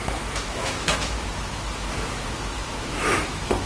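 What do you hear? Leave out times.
Pit bull moving about and sniffing as it searches for its ball, with scattered sharp clicks and a few knocks.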